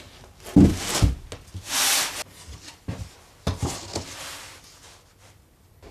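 Wooden boards being handled and set down on a workbench. A plywood sheet lands with a thump and a second knock about half a second in, a short scraping rub follows, and a few more knocks come as a long guide rail is laid on top.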